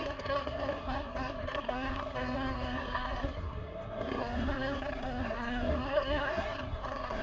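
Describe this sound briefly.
Kawasaki KX65 dirt bike's two-stroke single-cylinder engine being ridden, its pitch rising and falling again and again with the throttle.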